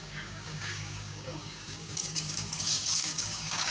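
Dry fallen leaves crackling and rustling underfoot as a monkey walks over them, in irregular crunches starting about halfway through, over a faint low steady hum.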